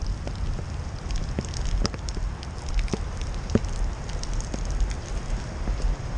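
Steady rain with many scattered, irregular drop clicks, over a low rumble.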